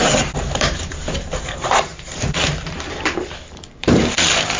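A cardboard shipping box being unpacked by hand: a box cutter slicing packing tape, then cardboard and bubble wrap rustling and crinkling as the contents are pulled out. There is a sharp click about half a second in and a louder burst of handling about four seconds in.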